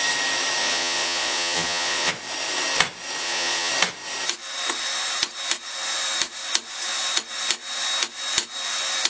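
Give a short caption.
Hand hammer striking a white-hot folded rebar bar on an anvil to set a forge weld.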